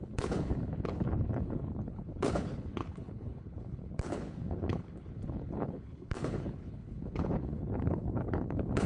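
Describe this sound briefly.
Lesli 'Wheelie Time' firework firing shots that burst in the air.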